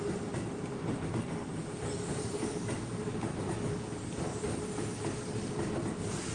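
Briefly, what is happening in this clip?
Keihan 7000 series electric train pulling out of the platform: a whine that rises in pitch as it picks up speed, over a rumble of wheels on rail that grows louder as the cars pass close by, settling into a steady hum in the later part.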